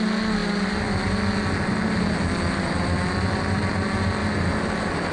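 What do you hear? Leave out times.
DJI F550 hexacopter's electric motors and propellers running in flight, picked up by the camera mounted on the frame: a loud, steady drone whose pitch wavers up and down as the throttle changes.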